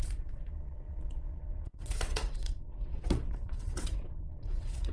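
Rustling and crinkling of a large printed cross-stitch chart sheet being bent and flipped over by hand, in a string of uneven crackles, over a steady low hum.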